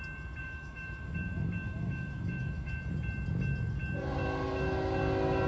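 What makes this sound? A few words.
train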